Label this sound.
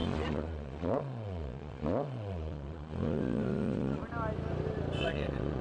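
motorcycle engine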